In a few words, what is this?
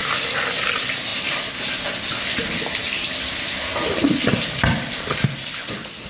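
frying, blender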